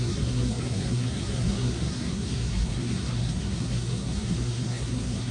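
A steady low mechanical rumble with a faint hiss, even throughout.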